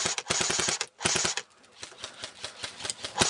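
Airsoft rifle firing full-auto in rapid bursts of about fifteen shots a second. Three bursts come close together, then a lull with a few scattered shots, then another burst near the end.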